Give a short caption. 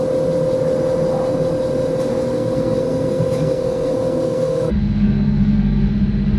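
Ransome 200P welding positioner's electric gear drive running, a steady machine whine that shifts slightly in pitch a couple of times.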